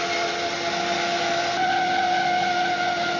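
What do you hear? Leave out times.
Woodworking jointer cutterhead running and planing the bark side of a walnut log.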